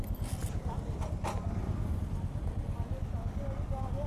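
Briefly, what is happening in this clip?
Royal Enfield motorcycle engine idling with a steady low pulsing.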